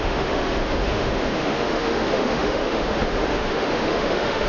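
Ocean surf breaking and washing around, a steady rush, with wind rumbling on the microphone.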